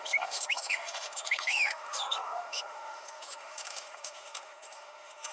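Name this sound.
tap water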